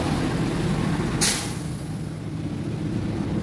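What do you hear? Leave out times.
Steady street traffic: vehicle engines rumbling as they pass.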